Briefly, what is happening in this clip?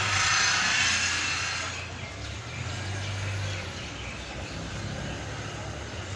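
Street traffic noise.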